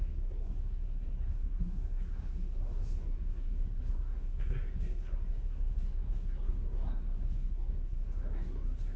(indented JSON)
{
  "title": "Unnamed Road, United Kingdom - ferry ... cafeteria ...",
  "date": "2018-05-19 07:00:00",
  "description": "Kennecraig to Port Ellen ferry to Islay ... the cafeteria ... lavaliers mics clipped to baseball cap ...",
  "latitude": "55.81",
  "longitude": "-5.48",
  "altitude": "1",
  "timezone": "Europe/London"
}